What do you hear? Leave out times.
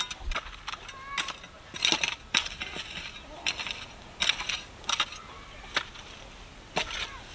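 Hand hoe chopping and scraping into dry, stony soil and weeds.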